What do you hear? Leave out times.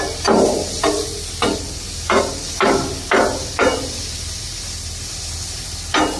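Chicken, shrimp and vegetables sizzling on a Blackstone flat-top griddle, with metal spatulas scraping and clacking against the steel cooktop as the food is turned.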